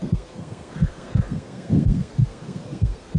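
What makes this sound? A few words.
thumps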